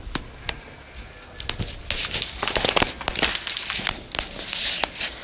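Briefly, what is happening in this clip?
Footsteps crunching on gravel and dirt.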